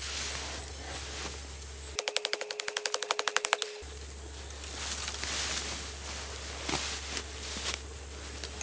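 A carbon-steel chopper blade chopping into a small elm trunk in a quick, even run of about fourteen sharp strikes, roughly eight a second, lasting under two seconds. Grass rustling and a couple of faint knocks follow.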